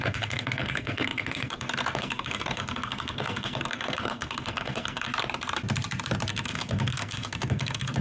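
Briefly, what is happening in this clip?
Fast typing on a succession of different keyboards.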